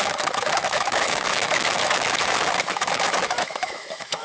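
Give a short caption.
Artificial waterfall pouring straight onto the camera: a loud rush of falling water full of rapid spattering hits.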